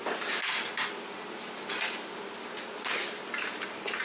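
Light handling noises: a short rustle-like noise about half a second in, then a few faint knocks and clicks of small objects being moved.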